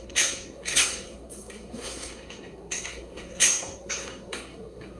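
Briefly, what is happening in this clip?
Irregular light clicks, taps and clinks of metal mower handle tubes and small plastic fittings being handled and fitted together during assembly, some with a short metallic ring.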